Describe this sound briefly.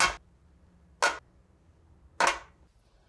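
Metal plate of an old spring scale being sanded: three short bursts of quick hand-rubbing strokes.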